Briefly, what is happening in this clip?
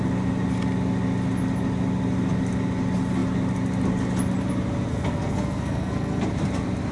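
Diesel train running along the line, heard from inside the carriage: a steady engine hum with running noise.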